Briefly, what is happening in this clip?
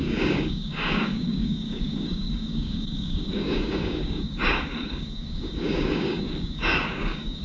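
Slow, irregular footsteps crunching on dry grass, gravel and fallen leaves, under a steady high-pitched drone of crickets or other insects.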